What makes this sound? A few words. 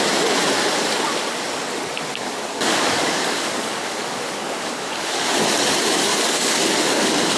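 surf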